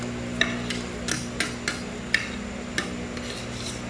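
Spoons and forks clicking and scraping against plates as two people eat: about ten light, irregular clinks over a steady low hum.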